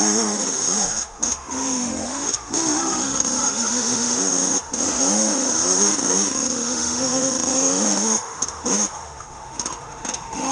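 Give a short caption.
Yamaha enduro motorcycle engine revving up and down with the throttle, heard from on the bike, with frequent sharp knocks and rattles.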